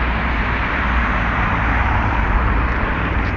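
Road traffic: a steady rushing noise over a low rumble, swelling a little in the middle and easing near the end.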